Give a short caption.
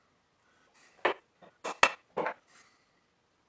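Small metal hand tools clicking and clinking against a steel block and the metal plate under it while hole centres are being punched.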